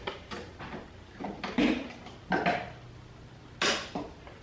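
A removed plastic rear bumper cover being handled while it is measured and marked for cutting: about half a dozen sharp knocks and clatters, the loudest a little under two seconds in.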